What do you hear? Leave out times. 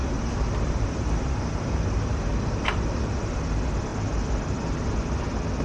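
Steady low background rumble in a kitchen.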